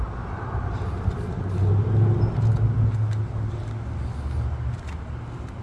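1964 Mercury Comet's engine idling steadily, a low even hum that swells a little about two seconds in.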